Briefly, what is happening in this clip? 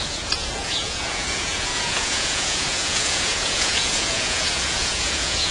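Outdoor ambience of birds chirping now and then.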